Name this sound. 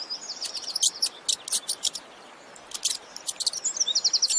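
bird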